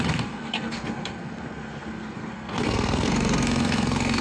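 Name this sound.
hydraulic hammer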